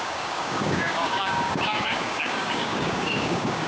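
A few faint, short bird calls in the middle, over quiet outdoor background.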